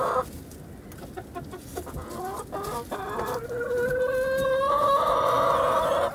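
Hens clucking with short calls, then one long drawn-out call of about three seconds that rises slightly in pitch.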